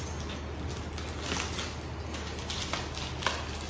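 Light scattered clicks and rustles of a cardboard box being handled, then a sharp snip near the end as scissors cut into the packing tape on its top.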